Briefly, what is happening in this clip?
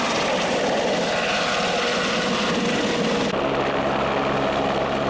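Single-engine turbine helicopter, a Eurocopter AS350 Écureuil, running close by as it hovers and lifts off: a loud, steady rotor and turbine sound.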